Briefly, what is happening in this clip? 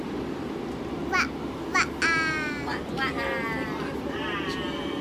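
A toddler's high-pitched voice calling 'ba-ba-a' several times, over the steady low rumble of a moving train carriage.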